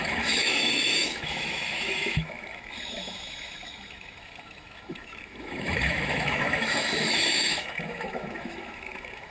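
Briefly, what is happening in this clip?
Scuba diver breathing through a regulator underwater.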